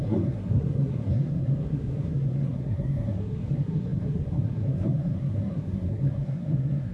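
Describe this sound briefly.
Steady low rumble inside the carriage of a JR Hokkaido 721 series electric multiple unit.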